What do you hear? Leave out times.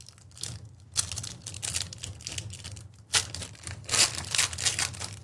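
Trading card pack wrappers torn open and crinkled by hand.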